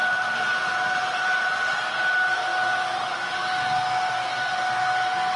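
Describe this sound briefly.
Sound decoder in an H0 model Taurus electric locomotive playing its running sound: a steady high electric whine over a hiss.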